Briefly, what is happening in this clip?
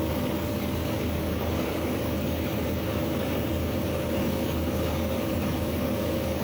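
Foam recycling pelletizing extruder line running: a loud, steady industrial machine drone with a low hum and a faint steady whine.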